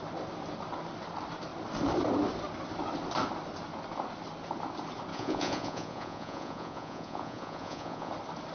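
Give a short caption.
City pigeon (Columba livia) sounds.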